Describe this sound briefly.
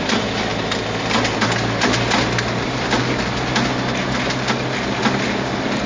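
Land Rover Defender's engine running steadily under light throttle, heard from inside the cab.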